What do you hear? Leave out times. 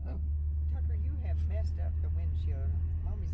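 Steady low rumble of a car's engine and tyres heard inside the cabin as it rolls slowly along a gravel road, with quiet voices at times.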